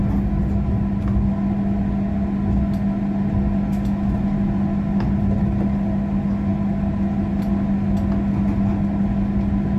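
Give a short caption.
Steady electrical hum of a tram's onboard equipment heard inside the cab.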